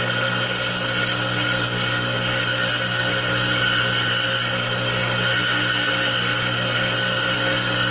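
Small benchtop wood lathe running steadily, its motor giving a constant hum with several steady tones, while a diagonal-edged skew chisel is held to the spinning wood to cut it.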